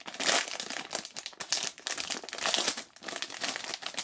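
Foil blind bag of a Titans vinyl figure crinkling as it is crumpled and worked open by hand: a dense, irregular crackle that starts a moment in and keeps going.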